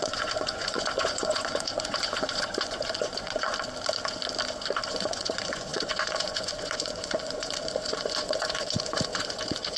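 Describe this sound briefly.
Underwater ambience picked up by a submerged camera.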